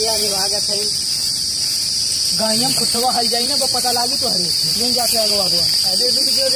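Steady, high-pitched drone of insects, with people's voices talking over it from about two and a half seconds in.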